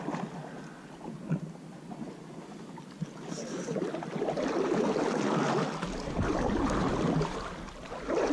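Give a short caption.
Canoe paddle strokes in calm water.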